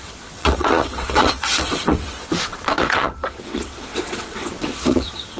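Workbench handling noises: irregular knocks, taps and scrapes of wooden strips and clamps against a cyclekart nosecone, with a short clatter about two and a half seconds in.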